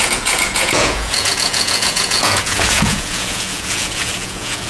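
Industrial single-needle sewing machine stitching at speed: a fast, even clatter of the needle with a steady high motor whine. A few dull knocks come in the first half.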